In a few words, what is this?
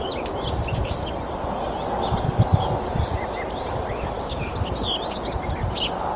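bird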